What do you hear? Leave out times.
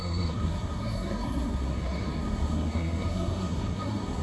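Hyundai HX520L tracked excavator's diesel engine running under load with the hydraulics working, while a warning beeper sounds in a steady repeating pattern.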